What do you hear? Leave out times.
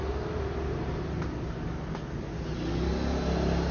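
Steady low rumble of a motor vehicle engine.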